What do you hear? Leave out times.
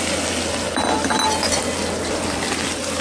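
Butterfly shrimp sizzling in hot oil in a hand-forged Zhangqiu iron wok, stir-fried with a metal wok ladle that clinks against the pan now and then, over the steady rush of a high-output propane wok burner.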